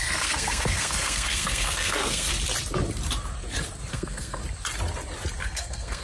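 Young wild boars grunting in short bursts as they forage. Water runs faintly underneath and fades out about three seconds in.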